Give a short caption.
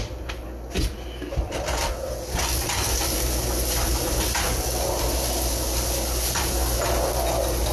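Scattered knocks and clinks of a glass pot lid and a cooking utensil against pans on a stovetop.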